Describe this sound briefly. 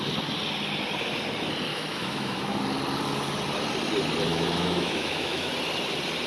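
Road traffic on a town street: car engines pulling away and vehicles passing close by with engine and tyre noise.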